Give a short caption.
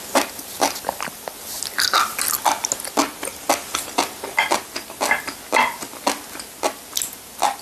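Close-miked chewing of sea grapes, a bead-like green seaweed: many small sharp pops and crunches as the beads burst between the teeth.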